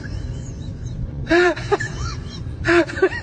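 A person laughing in two short bouts, each a breathy gasp followed by quick rising-and-falling "ha" syllables, over a steady low rumble.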